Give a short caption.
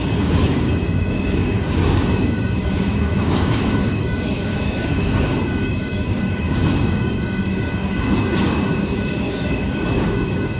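Double-stack intermodal freight cars rolling past at speed: a steady rumble and rattle of steel wheels on the rails, with a thin, steady high whine over it.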